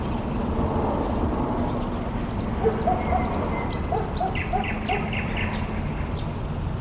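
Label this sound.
bird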